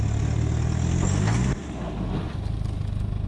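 Toyota Prado turbo-diesel engine working under load on a rocky climb, revs rising for nearly two seconds and then backing off suddenly to a steadier running note.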